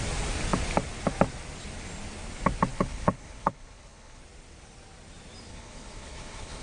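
Juvenile great spotted woodpecker pecking at the camera lens with its bill: two quick series of sharp knocks, four and then five, over a steady hiss.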